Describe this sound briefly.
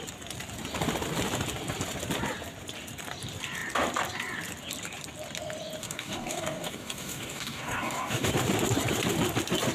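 A flock of house crows calling while feeding.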